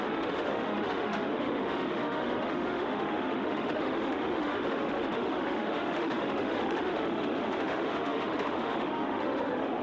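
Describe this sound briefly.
Radio-controlled model airplane's motor running steadily in flight, mixed with rushing wind, heard loud and close from a phone taped to the underside of the plane.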